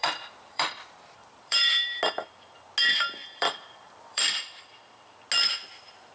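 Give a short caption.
Sledgehammer pounding steel wedges into the saw cuts of a stump to split it apart.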